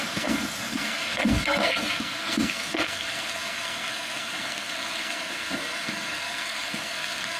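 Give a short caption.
Sliced onions sizzling in a large aluminium pot, with a slotted metal ladle clinking and scraping against the pot as they are stirred.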